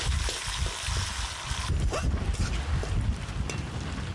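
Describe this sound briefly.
Washed, turmeric-coated bhog rice dropped into hot oil in a metal kadai, sizzling loudly, with a slotted spoon stirring it against the pan.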